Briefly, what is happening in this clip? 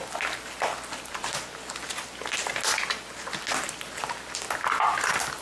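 Slime being squeezed, stretched and kneaded by hand, giving irregular wet squelches with sharp little pops and clicks as trapped air bursts.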